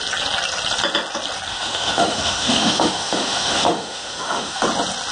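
Freshly added chopped tomatoes sizzling in hot oil with shallots and garlic in a metal kadai. A slotted metal spoon stirs them, scraping and knocking against the pan now and then.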